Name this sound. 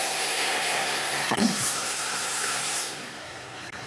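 power sander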